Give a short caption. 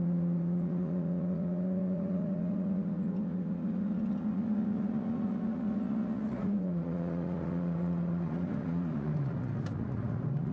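Car engine heard from inside the cabin while lapping a race circuit, its note climbing slowly as the car pulls.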